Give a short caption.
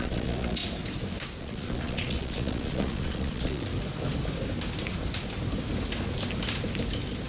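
Wood fire burning in a fireplace, crackling with scattered sharp pops over a steady hiss.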